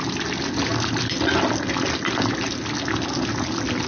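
Metal spoon stirring stewed pork ribs in their sauce, with several sharp clinks and scrapes of the spoon against the pan over a steady liquid simmer.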